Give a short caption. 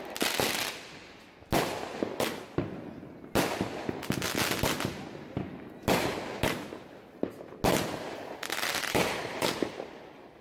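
Consumer aerial fireworks going off in quick succession.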